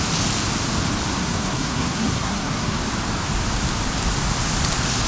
Buch, Berlin, Moorlinse - wind in reed
Moorlinse Buch, near the S-Bahn station in the northeast of the city, is an extremely valuable refuge for amphibians, reptiles and birds. Marsh harriers and red-breasted grebes breed here, the white-tailed eagle can be seen circling in search of food and the wetland is also popular with migratory birds; on some autumn days hundreds of wild geese gather there.
(Sony PCM D50)
9 March 2019, 15:00